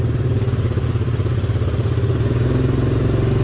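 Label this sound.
ATV engine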